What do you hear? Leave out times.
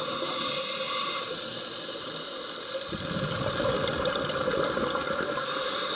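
A scuba diver breathing through a regulator underwater.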